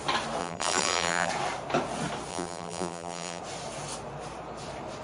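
Linodi weight bench being moved and set in place: a few knocks and clunks of its frame, with one louder clatter about half a second in.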